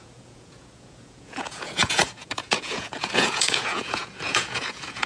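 Thin clear plastic cake tray crinkling and crackling as fingers pry a frosted mini cake out of it: irregular crackles and sharp clicks starting about one and a half seconds in.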